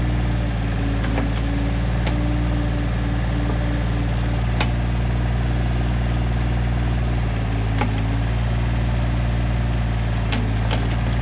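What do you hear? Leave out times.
X320 mini excavator's diesel engine running steadily as it works its hydraulic arm and bucket digging a pit, with the pitch shifting slightly a few times under load.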